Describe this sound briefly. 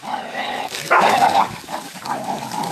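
Dogs barking and yipping around a sack holding three cats.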